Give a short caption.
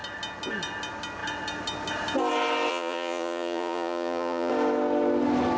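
CN freight locomotive's air horn sounding in blasts.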